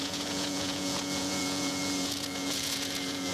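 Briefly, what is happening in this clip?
Ski-Doo snowmobile engine running under way, with wind buffeting the microphone.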